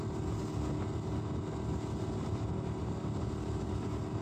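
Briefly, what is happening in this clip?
Honda 150 hp four-stroke outboard motor running steadily at towing speed.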